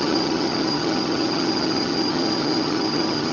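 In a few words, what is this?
diesel engine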